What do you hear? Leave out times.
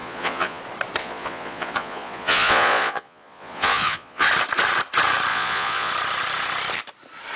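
Cordless drill drilling through a fence picket into the rail, run in short trigger bursts.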